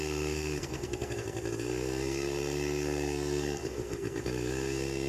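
Engine of a small ride-on off-road vehicle running steadily as it is driven over sand. Twice the engine note breaks up briefly and then climbs back in pitch as the throttle picks up again.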